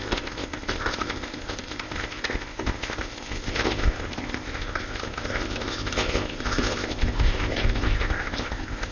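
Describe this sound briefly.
Trek Remedy full-suspension mountain bike descending a loose, gravelly trail.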